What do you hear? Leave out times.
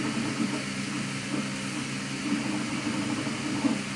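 Steady low mechanical hum, like a running fan or appliance, over a light hiss.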